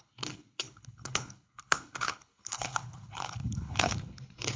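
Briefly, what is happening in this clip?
Roasted clay being chewed.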